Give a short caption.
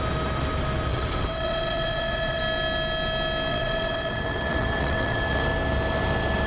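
Helicopter turbine and rotors running steadily: a high whine over dense rotor noise, with a low pulsing in the first stretch.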